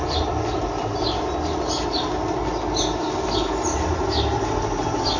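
Radio-controlled model bulldozer driving forward on its tracks, a steady electric motor and gear whine with track rattle. A bird chirps over it about once a second.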